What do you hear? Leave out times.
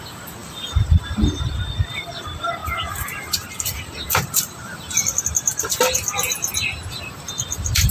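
Small birds chirping in short, scattered calls, with rustling and sharp clicks of leaves and stems being handled as eggplants are picked, and a few low, muffled thumps.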